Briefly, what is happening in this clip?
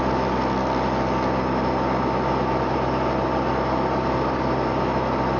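Morane-Saulnier MS.880B Rallye's flat-four piston engine and propeller droning steadily in cruise flight, heard inside the cabin with rushing air noise.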